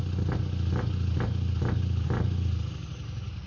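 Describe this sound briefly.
Scania truck engine running loud through its open exhaust pipe.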